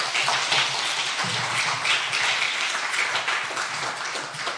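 Audience applauding: dense clapping that begins to thin out near the end.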